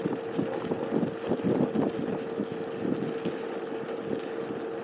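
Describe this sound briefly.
Electric scooter riding at steady speed on asphalt.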